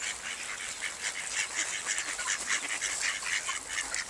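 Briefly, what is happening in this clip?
Mallards and their ducklings calling: a continuous chatter of quick high peeps, with quacks here and there.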